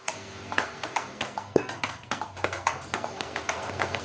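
Table tennis balls clicking in quick succession, about five a second, as they bounce on the table and are struck with a paddle in multiball forehand topspin practice. A faint steady low hum runs underneath.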